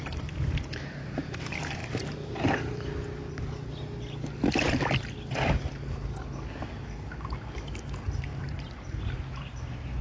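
Liquid manure solution sloshing in a plastic drum as it is stirred, with a few short, louder splashing sounds about five seconds in.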